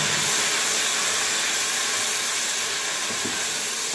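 Beef stock sizzling hard as it hits hot oil and fried onions in a pressure cooker, a loud steady hiss that eases a little near the end.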